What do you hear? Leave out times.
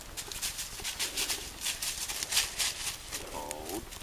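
A dog running through dry fallen leaves.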